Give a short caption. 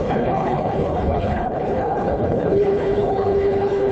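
Crowd noise from spectators at a cage fight: shouting and voices over one another.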